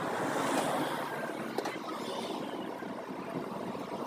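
City bus driving past close by, its engine and tyre noise swelling to its loudest about half a second in, then easing into steady street traffic noise.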